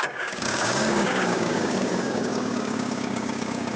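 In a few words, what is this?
engine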